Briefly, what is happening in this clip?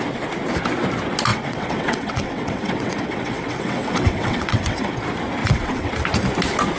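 Irregular small clicks and taps as a soldering iron tip and a small screwdriver work the old circuit board loose from a Makita 18 V battery pack's plastic case.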